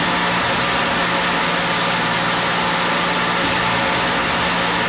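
Tormach 770 CNC mill running a light parallel finishing pass with a small end mill, skimming excess cured superglue off a metal part: a steady hiss with a faint low hum.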